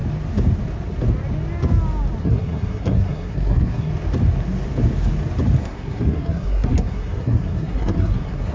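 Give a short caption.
Heavy rain drumming on a car's roof and windshield, heard from inside the cabin as a dense, steady patter over a low rumble.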